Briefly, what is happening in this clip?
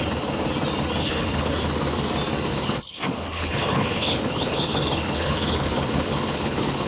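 Small yellow plastic DC gear motor driving a thread-spool winch, running with a whine whose pitch wavers.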